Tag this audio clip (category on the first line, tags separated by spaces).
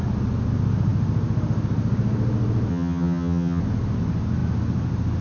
Sound effects > Vehicles
chopper copter flying helicopter ZoomF3